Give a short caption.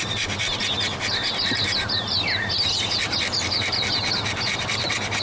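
Stanley knife blade scraping the top deck of a Toyota 1KZ-TE diesel engine block, in quick repeated strokes with a high scratchy squeal.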